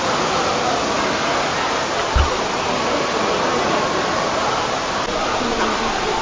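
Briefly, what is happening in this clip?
Steady rushing of falling water and spray, a continuous hiss, with a faint murmur of people's voices underneath.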